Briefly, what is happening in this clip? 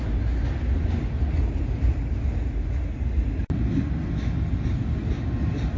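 Freight train rolling past: the steady rumble and clatter of cars' wheels on the rails.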